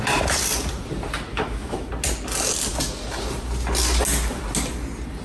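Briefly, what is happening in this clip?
Scattered metallic clicks, knocks and short rattles of hand tools and parts being worked at a motorcycle's front wheel hub.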